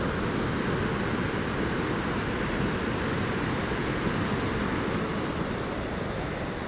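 River water rushing over a rocky bed in a gorge, a steady rushing noise that fades a little toward the end.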